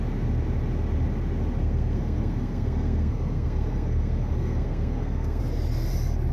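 Car engine running steadily at low revs, heard from inside the cabin as an even low hum.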